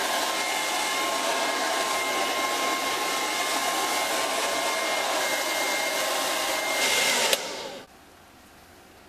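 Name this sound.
hair dryer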